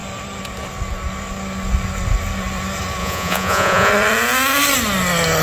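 Traxxas 4-TEC nitro RC car's small two-stroke glow engine running faint and steady, then revving higher and louder as the car comes up the road. Its pitch drops about four and a half seconds in and climbs sharply again near the end. The owner judges the tune a little rich.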